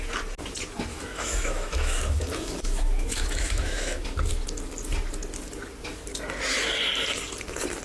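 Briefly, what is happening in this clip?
Close-miked eating sounds of a person chewing rice and chicken curry eaten by hand: irregular wet mouth clicks, smacks and bites, with an occasional crunch.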